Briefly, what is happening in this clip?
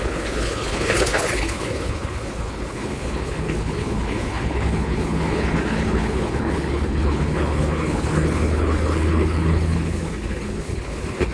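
Busy city-street traffic at a crossroads: a steady low rumble of road vehicles.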